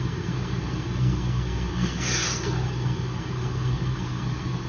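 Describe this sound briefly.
A man breathing out sharply while lifting a barbell.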